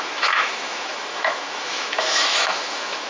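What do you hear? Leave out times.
Benchtop powder measure charging rifle cases: quick runs of light taps on the measure, and a short hiss of powder running down the drop tube into a case.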